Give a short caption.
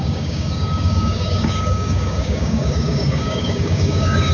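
Union Pacific diesel freight locomotives approaching with a steady low engine rumble.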